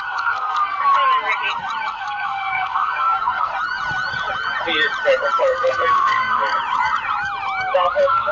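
Police car sirens sounding together: one in a slow wail that rises, holds and falls about every four seconds, another in a fast yelp of several short sweeps a second.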